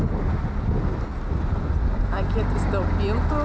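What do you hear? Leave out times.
Steady wind rumble on the microphone of a camera mounted on a moving car, mixed with the car's road and engine noise.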